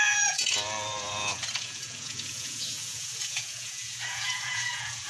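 A rooster crowing, its call ending about a second in, with a fainter crow about three and a half seconds in. Under it, a pan of sautéed green beans sizzles softly over a low steady hum.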